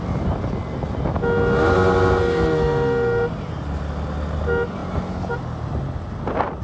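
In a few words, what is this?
vehicle horn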